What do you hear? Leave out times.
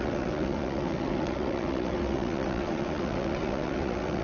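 Steady whirring hum of a running fan, one even pitch throughout.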